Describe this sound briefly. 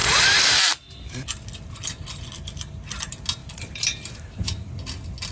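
Hand tools on metal bike parts.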